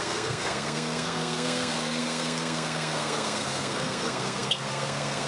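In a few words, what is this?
car engine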